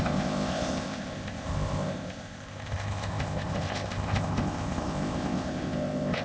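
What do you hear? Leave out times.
JCB backhoe loader's diesel engine running under load as the front bucket pushes soil.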